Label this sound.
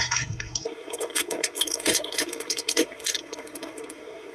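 screwdriver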